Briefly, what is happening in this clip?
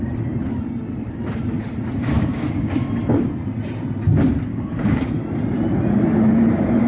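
2018 Autocar ACX Xpeditor garbage truck with an Amrep automated side-loader body, its natural-gas engine running, with several sharp metal clanks and bangs from the truck.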